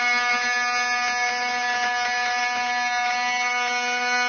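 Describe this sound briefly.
PWNCNC 1.5 kW water-cooled spindle on a Shapeoko 3 XXL CNC router, an end mill slotting through aluminum plate: a steady, loud buzzing whine with a hiss of cutting, starting abruptly. The slotting pass is packing chips and building up too much heat, with speeds and feeds in need of rework.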